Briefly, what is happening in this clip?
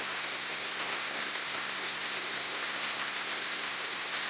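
Steady soft rain falling, an even hiss with faint scattered drop ticks.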